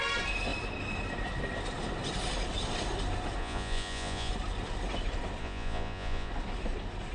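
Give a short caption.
Alishan Forest Railway narrow-gauge train running, heard from inside a passenger car: a steady rumble with wheels clacking over the rails and faint wheel squeals now and then.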